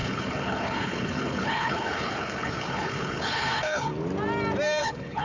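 Motor vehicles running slowly with faint voices in the background. From about three seconds in come a few loud shouted calls in quick succession.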